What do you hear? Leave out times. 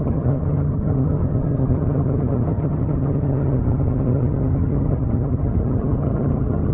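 Harley-Davidson Sportster S's liquid-cooled Revolution Max 1250 V-twin on its stock exhaust, running under load while being ridden, its pitch rising and falling several times as it pulls and eases off.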